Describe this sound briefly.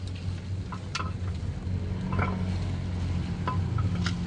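Chicken skewers sizzling over a charcoal grill, with a handful of sharp clicks and clinks of utensils and pots and a steady low hum underneath.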